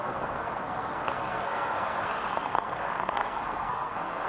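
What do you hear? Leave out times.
Ice skate blades scraping and gliding on the rink ice, with sharp clacks of hockey sticks and puck here and there.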